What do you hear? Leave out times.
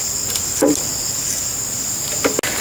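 Sharp blows of a hand tool striking wood.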